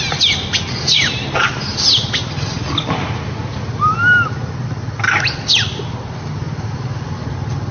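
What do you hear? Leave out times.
Baby long-tailed macaque calling.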